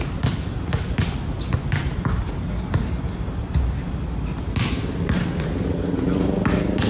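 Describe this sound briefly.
A basketball dribbled on a hard outdoor court.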